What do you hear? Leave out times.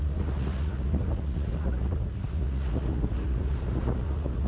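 Boat underway at sea: a steady low engine drone, with water rushing and splashing along the hull in repeated surges and wind buffeting the microphone.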